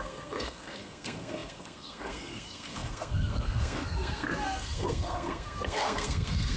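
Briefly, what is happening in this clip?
Pigs grunting in their pens, with scattered knocks.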